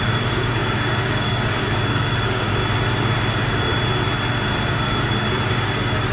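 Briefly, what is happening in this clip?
Aquarium air pump running, a steady low electric hum with a faint thin high tone over it.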